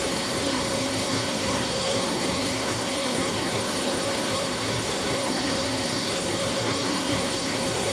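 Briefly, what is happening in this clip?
Whirlpool AWS 71200 front-loading washing machine in its final spin: the drum spinning at high speed with a steady motor whine over an even rushing hum, holding constant throughout.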